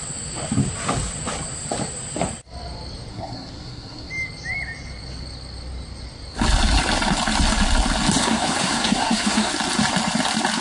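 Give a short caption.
A few faint light knocks.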